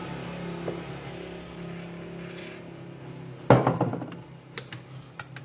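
Handling noise: a sharp clattering knock about three and a half seconds in, followed by scattered light clicks, as a spray can, a cloth and the phone are handled on the work mat. A low hum runs underneath in the first half.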